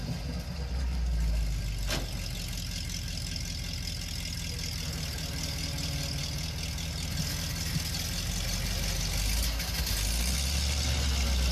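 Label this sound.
truck engine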